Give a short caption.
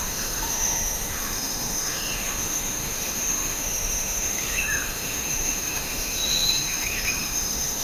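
Outdoor insect chorus trilling in steady high tones.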